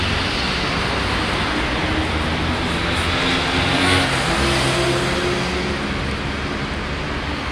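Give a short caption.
City street traffic.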